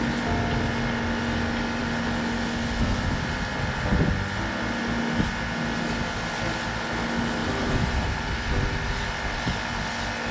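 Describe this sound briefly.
Pressure washer running, its high-pressure jet hissing against a concrete slab over a steady pump hum.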